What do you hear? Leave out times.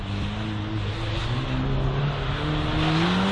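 Hyundai i30 N's turbocharged four-cylinder engine pulling hard.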